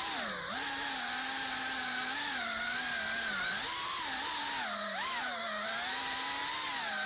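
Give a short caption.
FPV racing quadcopter's brushless motors and propellers whining loudly, the pitch rising and falling with the throttle.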